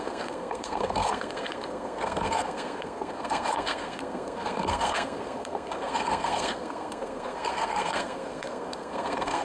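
Curved carving knife cutting into a debarked log in repeated short scraping strokes, roughly one a second, with a few sharp clicks among them.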